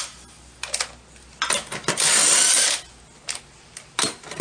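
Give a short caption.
Cordless power driver with a socket spinning the lug nuts off a golf cart wheel.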